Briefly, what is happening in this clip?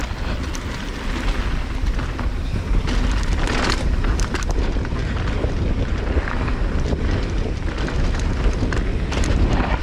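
Heavy wind buffeting on the microphone of a mountain bike riding a dirt trail, with frequent short knocks and rattles from the bike and tyres over rough ground.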